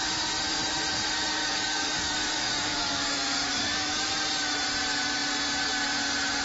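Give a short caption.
FPV quadcopter's electric motors and propellers whining, picked up by its onboard camera.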